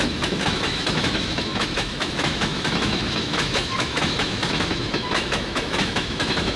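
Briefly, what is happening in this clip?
Empty ethanol tank cars of a long freight train rolling past, their wheels clicking steadily over the rail joints over a thin, steady high whine.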